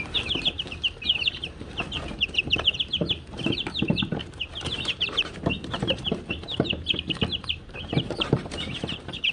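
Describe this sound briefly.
Wyandotte chicks peeping continuously, a dense run of short high cheeps.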